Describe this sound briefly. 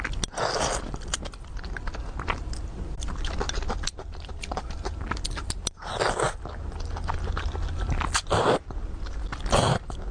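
Close-miked chewing of noodle soup, wet mouth clicks throughout, broken by several short, loud slurps as noodles are sucked in.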